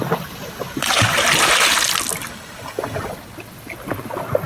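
A splash about a second in, with a short rush of water after it, as a longnose gar is let go over the side of a boat into the river. Faint small knocks follow.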